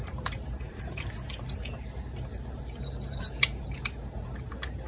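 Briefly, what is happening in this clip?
A feral tabby cat chewing and licking up wet food from a plate: faint, irregular small wet clicks, over a steady low rumble in the background.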